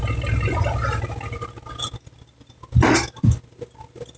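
Knife cutting the tail off a raw whole chicken on a plastic cutting board: quiet slicing, then two short sharp sounds about three seconds in, half a second apart.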